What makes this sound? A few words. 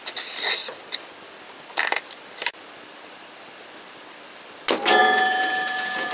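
arrow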